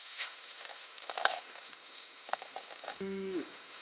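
Lemon juice being squeezed out by hand over the turkey marinade: soft, wet squishing with small scattered clicks and taps. About three seconds in, a short steady low tone sounds, falling off at its end.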